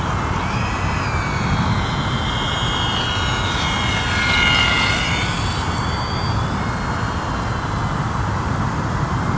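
Brushless electric motor and propeller of a small E-flite UMX Turbo Timber Evo RC plane on a 3S battery, a high whine as it takes off and flies past. The whine grows louder and shifts in pitch as the plane passes about halfway through, then fades, over a low rumble of wind on the microphone.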